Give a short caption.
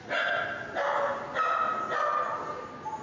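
Dogs barking in a shelter kennel block.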